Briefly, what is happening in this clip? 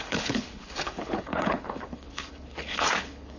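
Paper rustling and small handling noises as the pages of a book are leafed through.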